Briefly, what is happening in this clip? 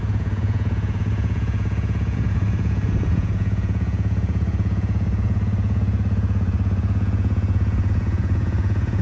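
Honda CRF250M's single-cylinder engine running through an aftermarket Moriwaki slip-on silencer.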